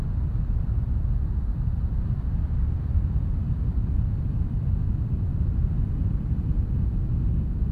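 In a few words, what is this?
jackhammer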